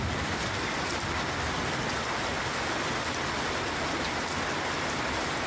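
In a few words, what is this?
rain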